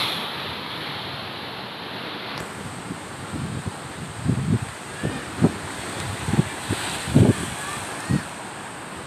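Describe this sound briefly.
Rough surf breaking and washing against a seawall, with wind buffeting the microphone.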